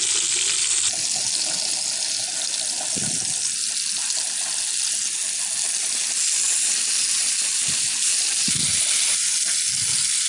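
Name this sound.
frying fish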